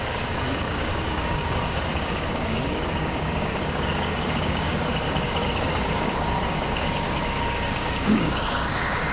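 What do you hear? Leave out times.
Scania R420 tractor unit's diesel engine idling steadily, with a few short knocks.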